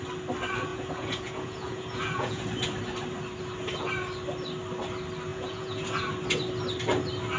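Chickens clucking in short calls, repeating irregularly, over a steady low hum, with a few light clicks from copper wire being handled.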